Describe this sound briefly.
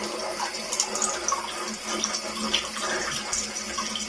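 Water running from a tap into a sink or bath: a steady hiss with many small splashes and drips.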